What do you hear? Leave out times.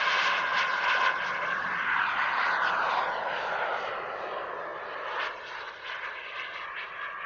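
Skymaster F-18C Hornet model jet's turbine engine flying past: a jet rush with a high turbine whine.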